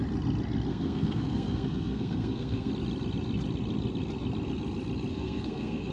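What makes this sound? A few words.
boat engine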